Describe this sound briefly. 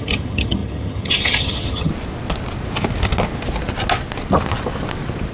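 Handling a CD single's jewel case and folded paper inlay: a series of sharp plastic clicks and taps mixed with bursts of paper rustling as the booklet is opened out and flattened.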